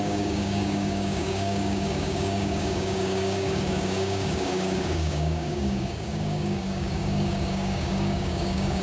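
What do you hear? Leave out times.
A Toyota Supra's turbocharged 2JZ straight-six engine is started.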